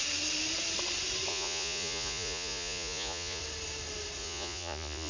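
Zipline trolley's pulleys running along the steel cable under a rider: a steady hiss with a faint whine that rises slowly in pitch and then eases back down, fading gradually as the trolley moves away.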